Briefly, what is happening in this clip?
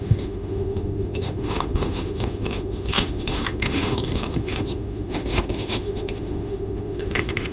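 Thin Kent paper strips being bent and slotted together by hand: paper rustling and scraping.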